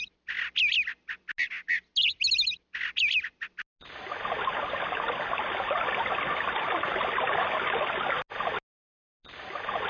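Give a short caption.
Songbird calls, short trilled phrases repeated again and again.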